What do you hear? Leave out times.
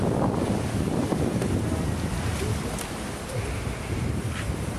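Wind buffeting the microphone in a steady low rumble, with surf washing on the shore behind it.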